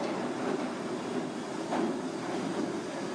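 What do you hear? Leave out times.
R68 subway train arriving at an underground station and slowing along the platform: a steady rumble with short wheel clicks over the rail joints.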